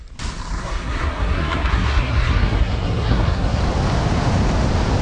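Wind rushing over a head-mounted action camera's microphone as a skier picks up speed downhill, with the skis running over snow. It starts suddenly about half a second in and then holds loud and steady.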